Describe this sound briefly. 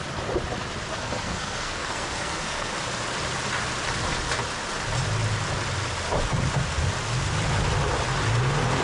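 A creek rushing steadily.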